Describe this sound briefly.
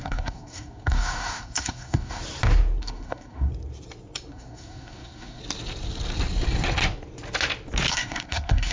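Unboxing handling noise: an iPad Air's cardboard box being opened and its paper wrap rustled and peeled away.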